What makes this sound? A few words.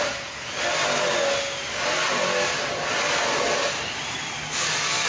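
rag rubbing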